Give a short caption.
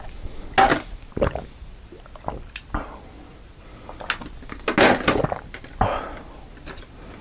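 Gulping down small plastic bottles of yogurt drink in quick succession: swallows and breaths mixed with sharp knocks of the bottles being handled and set down.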